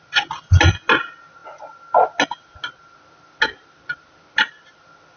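Chopsticks and a metal spoon clinking and tapping against the inside of a stainless steel pot, about nine light, irregular clicks. Under them runs a faint steady high-pitched whine.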